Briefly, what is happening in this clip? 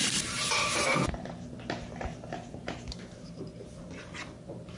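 Kitchen tap running into a stainless steel sink.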